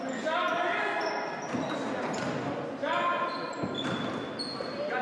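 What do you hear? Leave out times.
Basketball game in a gym: the ball bouncing on the hardwood floor, with players and spectators calling out, none of the words clear, echoing in the large hall.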